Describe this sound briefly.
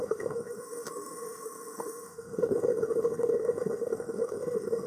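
A scuba diver breathing through a regulator underwater.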